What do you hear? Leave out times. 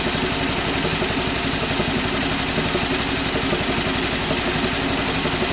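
Small engine running steadily, belt-driving a rewired Fisher & Paykel Smart Drive washing machine motor as a generator under test.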